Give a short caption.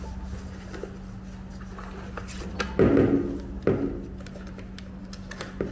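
A plastic hard hat and its suspension harness being handled on a table as a fabric neck shade is fitted: irregular knocks, clicks and rustles.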